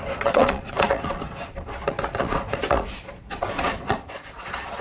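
Metal prop shaft being slid into its tube through the plywood frames of a model boat hull: faint scraping with a few light clicks and knocks.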